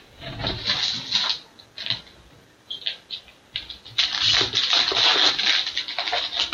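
Foil wrapper of an SP Authentic hockey card pack crinkling as it is handled and torn open. The rustling comes in two spells, a short one near the start and a longer, louder one from about three and a half seconds in.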